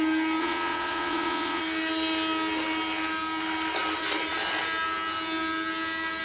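Small electric blender motor running at a steady pitch, grinding dry eggshells, with a few brief clatters about three to four seconds in.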